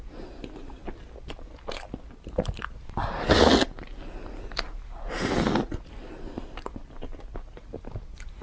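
Close-miked eating of a soft, cream-filled chilled bread bun: bites, wet chewing and mouth clicks, with two louder, longer stretches about three and a half and five and a half seconds in.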